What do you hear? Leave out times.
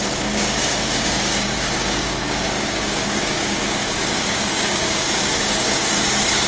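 Jackhammer running continuously and loudly, a dense rapid hammering over a steady low hum.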